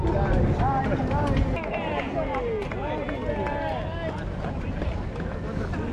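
Several people calling and shouting at once, their voices overlapping, over the low rumble of wind on a bike-mounted camera's microphone.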